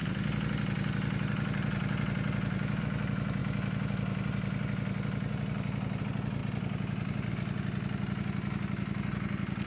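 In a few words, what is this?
motorcycle engine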